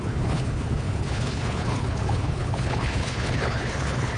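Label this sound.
ocean waves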